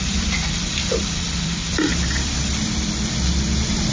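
Food sizzling steadily on a grill pan, with one sharp click about two seconds in.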